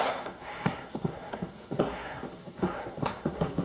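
Hand-turned Phillips screwdriver tightening an in-ceiling speaker's mounting screw: a run of faint, irregular clicks and creaks as the screw turns and the speaker's clamp tabs draw up against the drywall.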